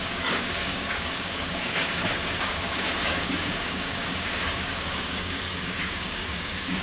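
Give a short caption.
Kitchen tap running in a steady hiss as smoked sausage is rinsed under it, with a few faint knocks.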